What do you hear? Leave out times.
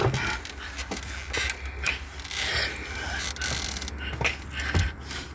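A gloved hand working among rubber hoses, plastic clips and parts in a pickup's engine bay, reaching down to get at the oil filter. Scattered clicks and knocks.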